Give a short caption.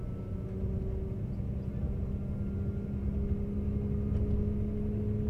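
Class 197 diesel multiple unit's underfloor MTU diesel engine pulling under power, heard from inside the carriage.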